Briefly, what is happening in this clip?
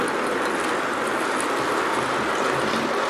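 Model train running past: a Murphy Models 071 Class diesel locomotive hauling empty timber wagons, its wheels giving a steady rattle over the track with scattered clicks.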